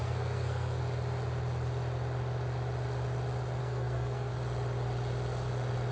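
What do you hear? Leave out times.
Case IH 1660 Axial-Flow combine harvesting corn with its corn head: a steady, unchanging diesel engine drone with a constant hum of threshing machinery over it.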